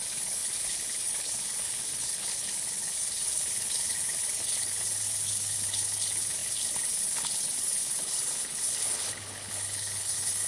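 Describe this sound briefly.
Microcosm T1B Hero's engine (aeolipile) running: steam hissing from the jets of its spinning brass sphere, with scattered small clicks and a low hum that comes and goes.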